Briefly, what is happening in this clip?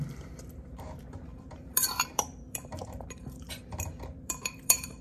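Eating utensil tapping and scraping against a dish while someone eats.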